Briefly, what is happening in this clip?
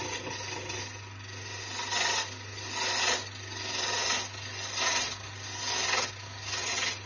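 A turning gouge cutting a spinning wooden spindle on a small wood lathe: a steady scraping as shavings peel off, over the lathe motor's low hum.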